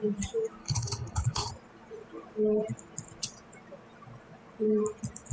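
Computer keyboard keys clicking irregularly as someone types, with a few short low hums in between.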